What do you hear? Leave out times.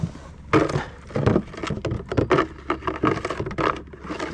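Cast net being handled over a plastic bait bucket: a run of irregular rattles and knocks as the net, its line and its lead weights clatter against the bucket and the kayak.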